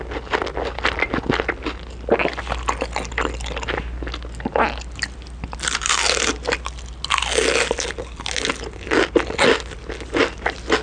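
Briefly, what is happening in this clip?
Crunching bites and chewing of crispy, sauce-glazed fried chicken (KFC smokey barbecue chicken), the coated crust crackling in many quick crunches.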